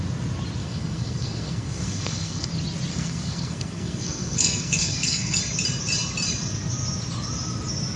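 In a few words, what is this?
bird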